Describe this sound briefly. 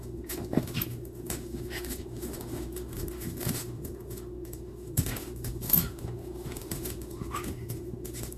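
Two small dogs play-wrestling on a laminate floor: claws clicking and scrabbling, bodies scuffling, and panting, in short irregular bursts.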